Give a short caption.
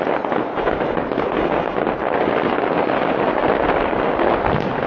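Aerial fireworks shells bursting in quick succession: many sharp bangs over a continuous crackle.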